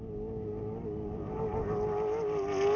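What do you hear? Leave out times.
Off-road race truck's engine running hard as the truck approaches and passes at speed on a dirt course.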